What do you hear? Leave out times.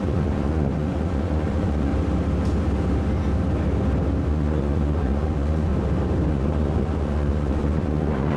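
Steady vehicle engine drone with a few held tones over a low rumble.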